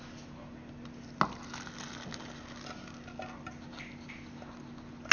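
Ramen noodles and broth poured from a saucepan into a plastic bowl, a soft wet splashing with a sharp click about a second in. Near the end a loud metal clank, twice in quick succession.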